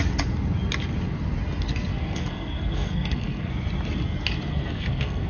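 Small plastic toy dump truck pushed by hand through dry soil: a few scattered sharp clicks and gritty scrapes over a steady low rumble.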